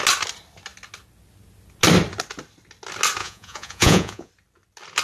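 Nerf Fortnite Hammer Action SR dart pistol being cocked and fired several times in a row, giving five sharp snapping clicks spaced about one to two seconds apart.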